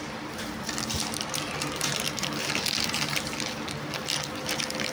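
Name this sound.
wrapper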